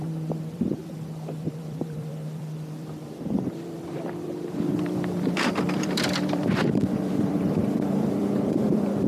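A 36-volt electric trolling motor hums steadily, its pitch stepping up a little about three seconds in. A few sharp knocks on the boat deck come in the second half.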